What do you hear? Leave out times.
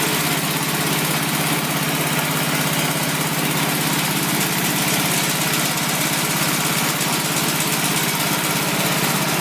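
Small engine of a vintage Sears garden tractor running, just started after a carburetor repair: a new needle seat now keeps the float needle from sticking open and flooding fuel.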